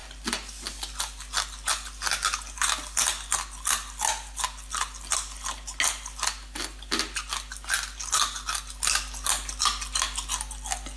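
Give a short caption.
Close-miked chewing and biting through small whole crabs, the shells cracking in a rapid, uneven run of sharp crunches.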